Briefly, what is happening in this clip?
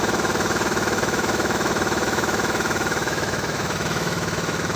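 Engine-driven air compressor running steadily, with a fast low pulsing, as it blows air down the hose into a new tube well to flush it, water spurting from the casing.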